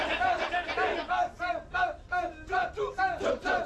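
A large chorus of men performing the Balinese kecak chant: rapid, rhythmic, repeated shouts of "cak" that pulse several times a second.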